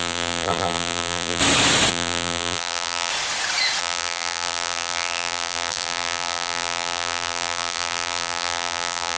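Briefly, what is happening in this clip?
Split bamboo strips clicking and rustling against each other and the dry leaf litter as they are handled and bound with thin fibre.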